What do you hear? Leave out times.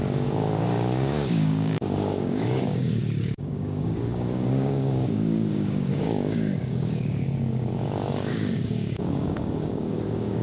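170cc pit bike engines (a WPB 170 and a Demon X Detroit 170) revving hard as the bikes ride past, the pitch rising and falling again and again as the riders work the throttle and gears. The sound breaks off sharply several times where one clip jumps to the next.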